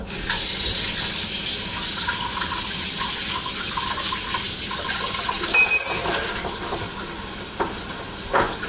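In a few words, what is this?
water tap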